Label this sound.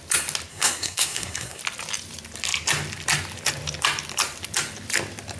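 slime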